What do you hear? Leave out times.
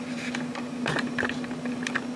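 A few sharp computer mouse clicks.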